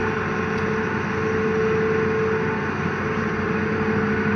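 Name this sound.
excavator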